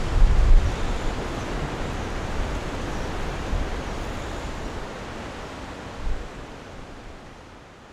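Wind outdoors: a steady rushing hiss with low rumbles of wind buffeting the microphone, fading out gradually.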